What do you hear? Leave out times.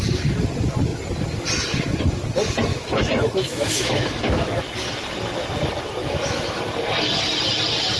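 Haine-Saint-Pierre steam locomotive standing with steam hissing.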